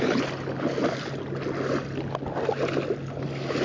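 Legs wading through shallow saltwater, sloshing and splashing in irregular surges, with wind on the microphone.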